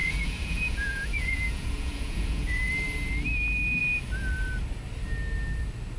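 Passenger train cars rolling past with a low rumble. Over it, a string of clear, high whistle-like tones come and go at shifting pitches, the loudest one about three seconds in.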